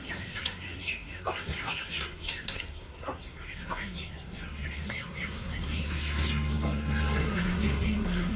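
Chickens clucking and chirping in quick, scattered calls, with a low rumble swelling in the second half.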